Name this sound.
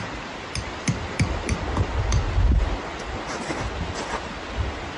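tent stake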